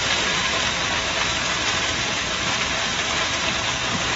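Marinated shaved beef sizzling in an oiled skillet over medium-high heat: a steady, even hiss as the meat browns and caramelizes.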